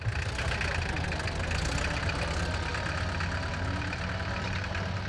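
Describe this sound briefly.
Tractor engine running steadily with a low, even throb.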